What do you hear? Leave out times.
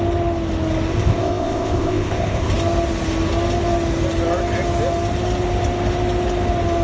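Sherp amphibious ATV running under way, heard from inside the cab: a steady engine and drivetrain whine over a low rumble.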